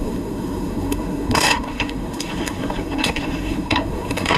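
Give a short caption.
Kitchen utensils and dishes clinking and knocking: about half a dozen separate sharp clinks.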